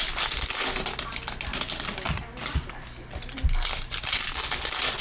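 Foil wrapper of a Donruss Optic basketball card pack crinkling as it is torn open and pulled apart by hand, in two spells of rustling: at the start and again about four seconds in.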